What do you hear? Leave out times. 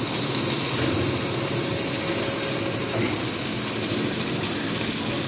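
CNC cutting torch cutting through steel plate, a steady hiss of gas and flame.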